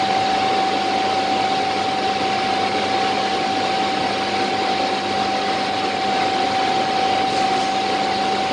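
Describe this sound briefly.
A ChS4T Škoda-built AC passenger electric locomotive heard from inside its rear, non-working cab while it accelerates slowly.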